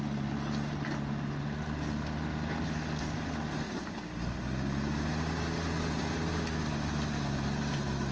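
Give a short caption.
JCB backhoe loader's diesel engine working under load as the front bucket pushes and lifts dirt; the engine speed rises and falls several times.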